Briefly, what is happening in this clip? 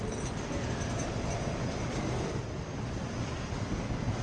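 1937 Lakin Skid fairground ride spinning at speed: a loud, steady rumble and rattle.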